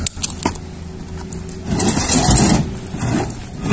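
A concrete hollow block set down onto a stack with a knock, followed by a couple of sharp clicks, then footsteps crunching on gravelly ground about one and a half seconds in.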